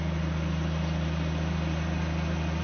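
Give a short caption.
Heavy diesel engine of earth-moving machinery running steadily at a constant speed, a low drone that grows slightly louder over the stretch.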